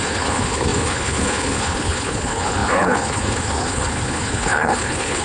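Two short wildebeest grunts about two seconds apart, over a steady background hiss.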